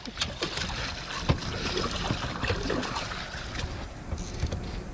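Wind buffeting the microphone on open water, a steady low rumble with a few light knocks, the sharpest just under one and a half seconds in.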